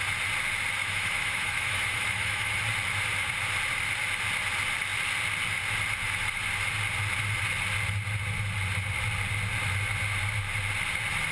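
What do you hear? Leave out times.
A car driving at steady speed, heard from inside the cabin: a low engine drone under a steady rush of road and wind noise.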